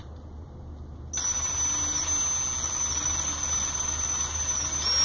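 DeWalt cordless drill starts about a second in and runs steadily with a high whine. It is turning a 1/8 inch bit in reverse to bore a hole through a rubber printer timing belt.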